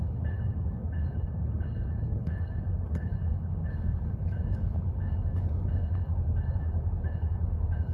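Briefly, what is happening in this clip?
Union Pacific EMD SD40N and SD40-2 diesel locomotives approaching, a low engine rumble growing slowly louder, with a bell ringing in a steady rhythm.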